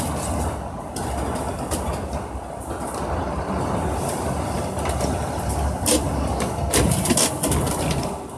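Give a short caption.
Engine and road noise inside a moving vehicle's cabin: a steady low rumble as it drives.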